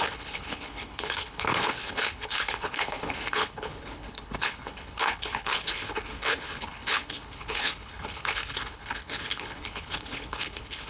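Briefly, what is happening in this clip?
Embossed eco-dyed paper torn by hand and rustled.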